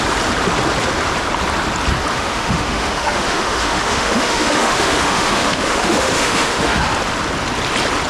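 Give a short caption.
River water rushing and splashing around a drifting kayak through a bumpy riffle, a steady wash with scattered small knocks.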